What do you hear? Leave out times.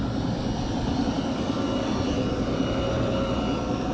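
Wind buffeting the microphone on an open bass boat.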